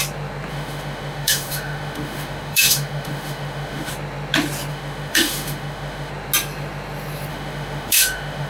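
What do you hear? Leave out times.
Metal spatulas striking and chopping on a rolled-ice-cream cold plate: irregular sharp clacks, sometimes several in quick succession, over a steady low hum.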